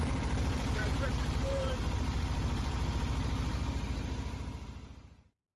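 Volkswagen Kombi engine running with a steady, rapid pulsing beat after repairs to its fuel system, fading out near the end and then cutting off.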